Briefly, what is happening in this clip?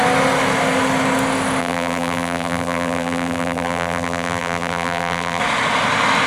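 John Deere 9470R four-wheel-drive tractor's diesel engine running steadily while it pulls a chicken litter spreader across the field.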